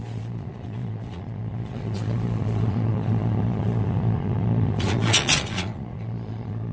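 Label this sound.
vending machine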